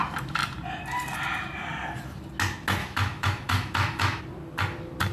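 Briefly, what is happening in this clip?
Garlic cloves being pounded on a wooden chopping board to loosen their skins.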